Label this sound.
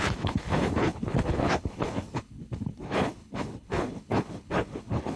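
ear pick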